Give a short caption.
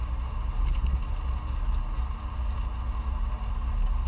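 Classic Fiat 500's air-cooled two-cylinder engine running steadily on the road, with a dense low rumble.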